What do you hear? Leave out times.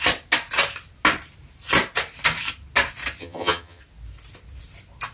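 A tarot deck being shuffled and handled by hand.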